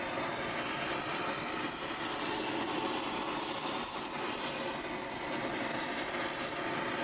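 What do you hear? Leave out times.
Gas torch flame hissing steadily while it preheats an aluminium Harley-Davidson panhead cylinder head before welding.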